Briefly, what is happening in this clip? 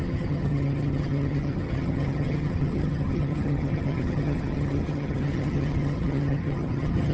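Steady road and engine noise heard inside a car's cabin while it cruises at constant speed, a low rumble from tyres and engine with no distinct events.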